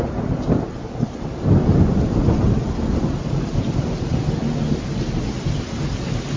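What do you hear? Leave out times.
Thunderstorm: rumbling peals of thunder over steady rain.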